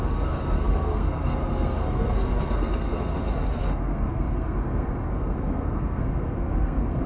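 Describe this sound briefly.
Inside a moving car: the steady low rumble of engine and tyre noise while driving along a road, heard from the cabin.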